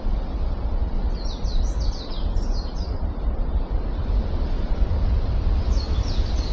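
A small bird calling in two quick runs of short, high, falling notes, over a steady low rumble.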